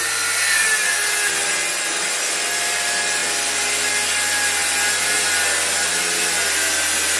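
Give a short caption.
DeWalt cordless circular saw running on a track saw guide rail, ripping thick 8/4 ash boards, with a steady motor whine under the cutting noise.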